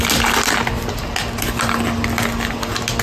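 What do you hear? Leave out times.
Plastic snack bag crinkling as it is handled and a salami stick is pulled out.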